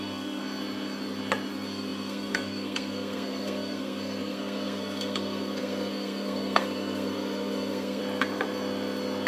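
Electric stand mixer running steadily, its dough hook kneading a stiff flour dough in a stainless steel bowl until it comes together. Its motor hum is broken by scattered sharp clicks.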